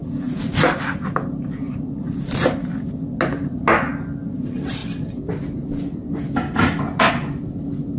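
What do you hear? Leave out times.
A kitchen knife chopping a bunch of fresh dill on a wooden cutting board.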